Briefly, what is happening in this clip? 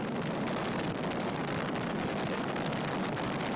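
Loud, steady wind rushing over the microphone of a phone carried outside a car driving along a road.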